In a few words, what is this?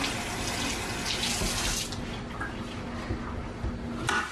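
faucet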